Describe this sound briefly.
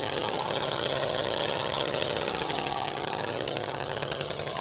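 Chainsaw engine idling and being revved up and back down over and over as it cuts through brush and tree limbs.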